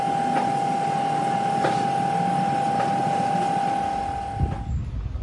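Compressed-air paint spray gun spraying red-oxide (zarcão) primer onto a steel table frame: a steady hiss of air with a high whistle, which stops suddenly about four and a half seconds in. After it, a low rumble and a knock.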